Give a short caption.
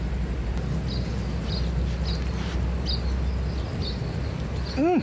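Outdoor background with a steady low rumble and a few faint, short high chirps.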